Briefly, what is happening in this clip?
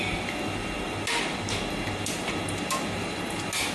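Metal tongs clicking and tapping against a stainless steel bowl and the wire rack of an electric grill as marinated pork is set on it: about seven short, sharp clicks at uneven intervals over a low steady hum.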